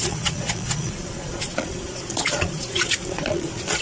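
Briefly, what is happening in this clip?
Blanched egg noodles draining in a wire mesh strainer: water dripping and pattering.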